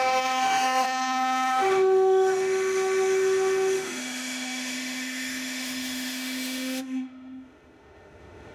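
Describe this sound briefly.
Ship's horns blowing. A short blast comes first.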